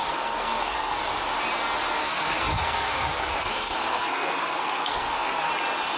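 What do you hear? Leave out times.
Insects chirping in the garden vegetation.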